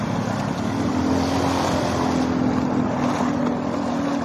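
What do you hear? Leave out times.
Motor vehicle engine running steadily while driving through flooded street water, over a constant rush of water.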